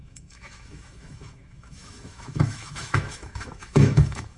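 Paper rustling as the pages of a plastic model kit's instruction booklet are handled and the booklet is closed, with a sharp thump of the booklet about four seconds in.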